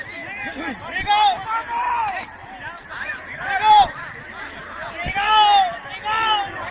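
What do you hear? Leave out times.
Several people's voices shouting and calling out in short, rising-and-falling calls, over a background of crowd chatter.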